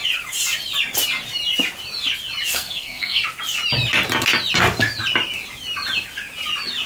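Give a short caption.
Chickens calling throughout: many short, high peeps that fall in pitch, repeated quickly one after another. Scattered clicks and knocks come from makeup items being handled on a table.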